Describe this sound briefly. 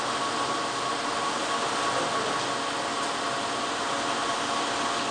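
Steady machinery noise from pumps and equipment in a pipe-filled plant room: a constant hum with several held tones over a broad rush.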